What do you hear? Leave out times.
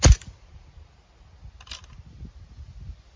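ICS SAR9 gas-blowback airsoft gun firing 0.25 g BBs into a clear sight shield from about 15 cm.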